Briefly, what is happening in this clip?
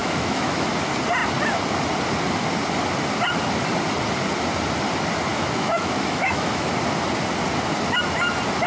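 Steady rush of a rocky mountain stream tumbling over boulders.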